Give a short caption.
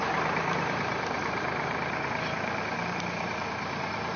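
Sonalika DI 745 tractor's three-cylinder diesel engine running steadily as the tractor drives with a tine cultivator.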